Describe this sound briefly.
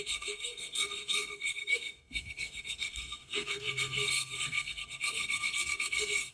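Steel-wool dish scourer rubbed back and forth in rapid short strokes with bar-soap shavings over the ridged, burnt base of a frying pan, scouring off the baked-on residue.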